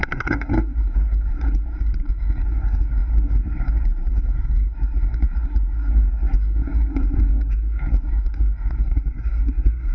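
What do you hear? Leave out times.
Steady wind rush on the microphone of a camera mounted on a racing bicycle at speed, with the hum of the bike rolling over smooth concrete.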